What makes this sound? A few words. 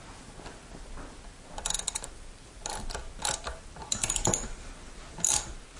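ratchet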